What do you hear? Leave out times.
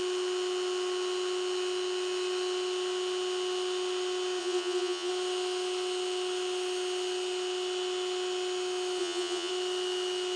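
Dremel rotary tool in a homemade drill press, running at a steady high whine while its 0.8 mm bit drills small holes through a printed circuit board.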